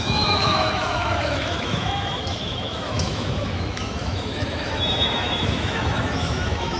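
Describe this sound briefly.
Indoor volleyball game on a hardwood court: sneakers squeaking, the ball being struck and players calling out, echoing in a large gym.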